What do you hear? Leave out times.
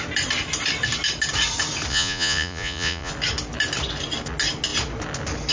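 Metal spatula clanking and scraping against a steel wok as ribs and beancurd sticks are stirred in sauce.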